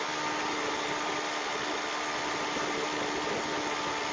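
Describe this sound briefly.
Small four-stroke Briggs & Stratton Classic engine on a walk-behind lawn mower running steadily while cutting grass, its crankcase filled with peanut oil instead of motor oil.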